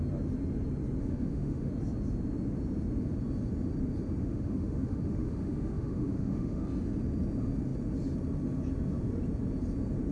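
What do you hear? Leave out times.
Steady low rush of an Airbus A330-200's engines and airflow heard inside the passenger cabin during the approach descent.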